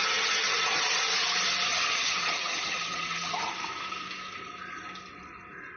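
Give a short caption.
Water poured from a steel tumbler into an aluminium pressure cooker of hot ghee and whole spices, a glassful at a time.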